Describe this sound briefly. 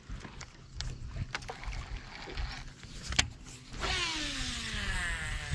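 Clicks and knocks of fishing gear being handled on a boat.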